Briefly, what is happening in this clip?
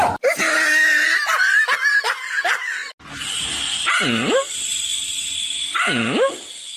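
A dog makes short whining and grumbling sounds.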